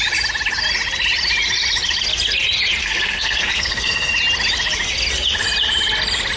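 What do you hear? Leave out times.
Small songbirds chirping and trilling together, with rapid buzzy trills under many short, sharp chirps.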